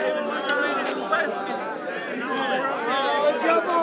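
Crowd of spectators chattering and calling out: many voices overlapping in a steady babble.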